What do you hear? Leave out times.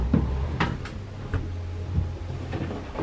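A series of light knocks and bumps as a white shelf unit is handled and set in place.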